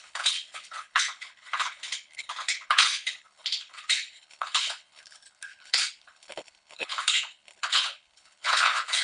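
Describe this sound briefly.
Irregular clatter, knocks and scrapes of a spirit level and wooden packer offcuts being handled and set down against the wall and floorboards, in short clusters with brief pauses.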